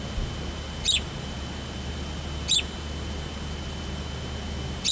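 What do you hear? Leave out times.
A male house sparrow chirping.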